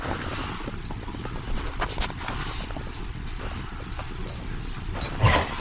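A greyhound playing with a stuffed toy on carpet: scattered light knocks, scuffles and footfalls from its paws and the toy, with one short vocal sound near the end.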